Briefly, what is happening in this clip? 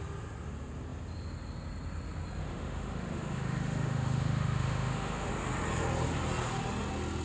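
Two motor vehicles passing one after another, each engine sound rising and fading.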